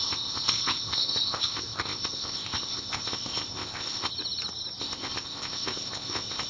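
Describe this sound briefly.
Steady high chorus of night insects chirping without a break, with chewing and small clicks of eating over it.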